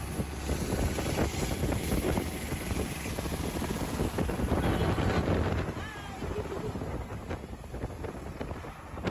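Engine and road noise of a moving vehicle, heard from aboard, with wind buffeting the microphone; another auto-rickshaw runs close alongside.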